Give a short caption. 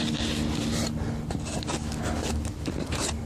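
Rustling and crackling handling noise on a hand-held camera's microphone as it is carried, with scattered clicks and a faint steady hum.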